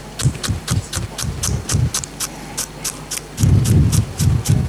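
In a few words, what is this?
knife chopping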